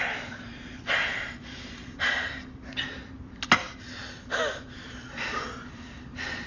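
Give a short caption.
Men panting hard.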